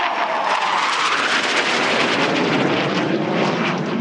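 A-4 Skyhawk jet flying past overhead: its turbojet whine drops in pitch during the first second as it passes. Loud jet noise with a crackle follows and eases slowly as it moves away.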